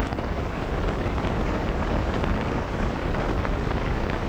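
Steady low rumble of wind buffeting the microphone of a camera on a moving motorcycle, mixed with road and engine noise, with no clear engine note standing out.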